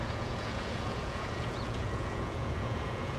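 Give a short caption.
Steady low rumble and hiss of a train approaching on the line, slowly growing louder, with wind on the microphone and a few faint high chirps.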